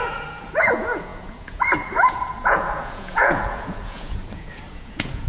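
A German Shepherd grips a helper's padded bite sleeve in protection work. Over the struggle come loud, short pitched shouts: the loudest right at the start, then four or five more over the next few seconds. A single sharp smack comes about four and a half seconds in.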